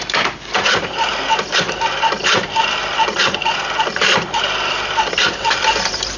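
Rotary telephone being dialled: several digits in a row, each a sharp click followed by a string of light ticks as the dial runs back.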